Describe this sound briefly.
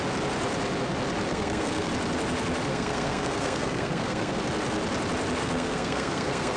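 Mock emergency alert (EAS) alarm audio: a very loud, heavily distorted, steady noise roar with a low droning hum underneath.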